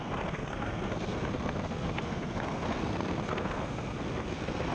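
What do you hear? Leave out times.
Sport motorcycle engine running at a steady cruise, under heavy wind noise on the microphone.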